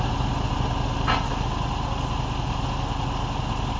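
A steady low hum, with one short sharp clank about a second in as a metal boat jack stand is set down by the hull.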